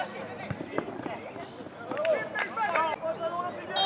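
Footballers shouting and calling to each other on the pitch, with a few sharp thuds of the ball being kicked in the first second. The calls are loudest a couple of seconds in.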